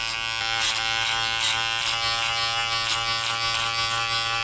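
Electric hair clippers buzzing steadily as they cut short hair over a comb at the side of the head, with a crisp rasp repeating as the blades pass through the hair. The buzz gets a little louder about half a second in.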